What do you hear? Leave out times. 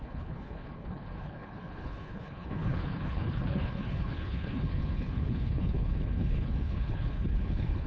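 Fairground thrill ride running.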